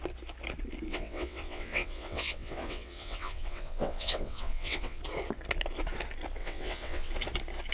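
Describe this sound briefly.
Close-miked chewing and crunching of a Burger King Original Chicken Sandwich with shredded lettuce.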